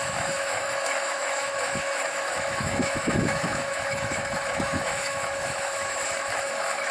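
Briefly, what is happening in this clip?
SteppIR element housing unit's motor and gear train reeling its antenna tape element back onto the spool, retracting the element.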